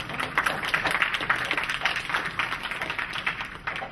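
Audience applauding, many hands clapping at once, swelling after the start and thinning out near the end.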